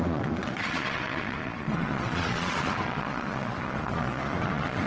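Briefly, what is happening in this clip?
Ice hockey shooting drill: sharp cracks of sticks striking pucks and pucks hitting the goalie's pads, echoing in the rink, with skate blades scraping the ice in between. There are four cracks.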